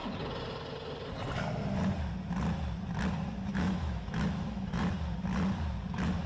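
A car engine starts up suddenly and runs at a lumpy idle, its sound pulsing a little under twice a second.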